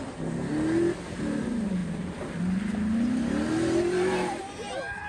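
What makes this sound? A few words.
truck engine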